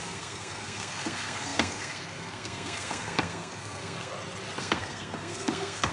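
Eggs being stirred through thick masala sizzling in a pan on a gas stove. A spoon scrapes and knocks against the pan a handful of times over the steady sizzle.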